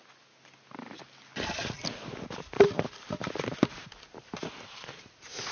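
A few faint sharp clicks, then from about one and a half seconds in irregular crunching and rustling in snow with several sharp knocks of split wood pieces against each other.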